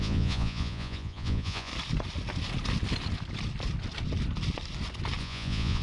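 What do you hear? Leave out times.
Downhill mountain bike at speed: a steady rattle and crunch of tyres and frame over gravel and rock, with wind rushing over the microphone.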